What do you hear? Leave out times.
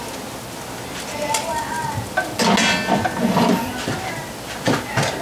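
A metal cooking utensil clinking and scraping against a skillet and a glass bowl while cooked chicken breast is moved between them.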